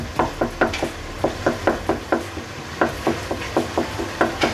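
Wooden spatula knocking against a karahi, about four quick knocks a second, as it stirs the simmering keema and breaks up the soft tomatoes.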